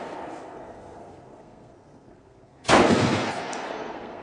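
A single rifle shot about three seconds in, sharp and loud, with a long fading echo. The opening holds the dying echo of the shot before.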